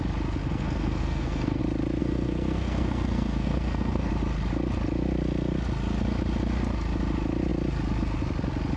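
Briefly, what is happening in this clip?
Single-cylinder 450 four-stroke dirt bike engine running under way, heard from the rider's position, its pitch rising and falling as the throttle is opened and closed.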